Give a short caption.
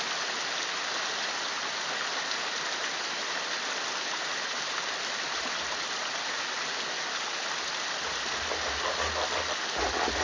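Steady rushing of a small forest stream.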